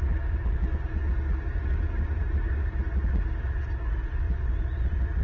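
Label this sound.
rumble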